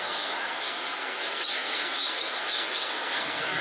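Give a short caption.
Short, high bird chirps over a steady outdoor noise.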